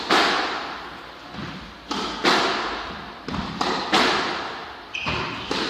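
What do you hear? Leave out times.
Squash rally.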